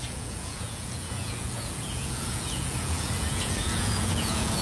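Outdoor ambience: a low rumble of distant traffic that slowly grows louder, with faint bird chirps over it.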